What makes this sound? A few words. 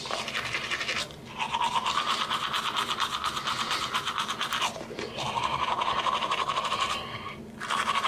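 toothbrush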